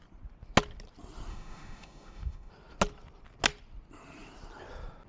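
A curved machete chopping at a dry wooden branch: three sharp chops, one about half a second in and two more half a second apart a little past the middle, with rustling of twigs between strikes.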